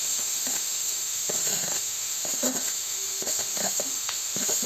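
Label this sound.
cooking utensils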